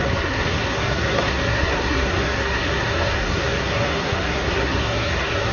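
Minivan engine idling steadily with the bonnet open, running on a newly fitted battery, with a faint click about one and a half seconds in.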